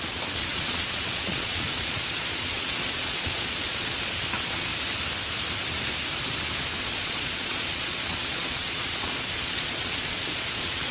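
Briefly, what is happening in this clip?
Heavy rain falling steadily, an even hiss with a few sharper drop ticks now and then.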